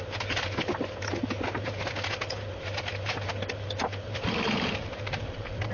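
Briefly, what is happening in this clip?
Metalworking machine tool running.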